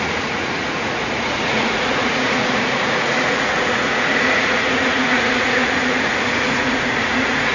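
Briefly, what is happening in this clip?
City street traffic with double-decker buses: a steady rumble and hum of engines and tyres.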